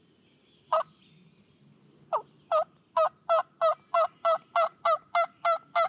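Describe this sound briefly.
Turkey call yelping: scattered single clucks and yelps.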